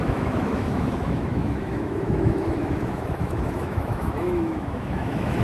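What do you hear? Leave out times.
Wind buffeting the microphone outdoors, a steady low rumble, with faint indistinct voices now and then.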